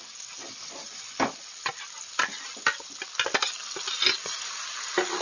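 Chicken liver pieces sizzling in a metal kadai with freshly added gongura paste, while a metal ladle scrapes and knocks against the pan in a series of sharp strokes, more of them in the second half.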